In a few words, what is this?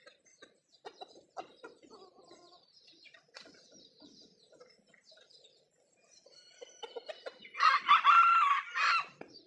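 rooster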